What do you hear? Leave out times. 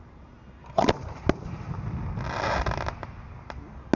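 Professional display fireworks firing at close range: a rapid, irregular run of sharp reports from shells launching out of mortar tubes and bursting overhead, with low rumbling between them.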